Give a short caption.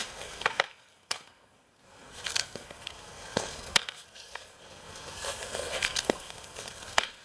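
Hockey skate blades scraping and carving across the ice in repeated hissing strokes, with several sharp clacks of a hockey stick hitting the puck and the ice.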